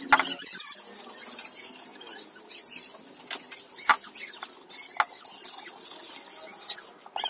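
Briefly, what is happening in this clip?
Wet 180-grit sandpaper rubbed by hand over a Honda Vario 150 motorcycle muffler: scratchy rubbing with short squeaks, and a few sharp knocks.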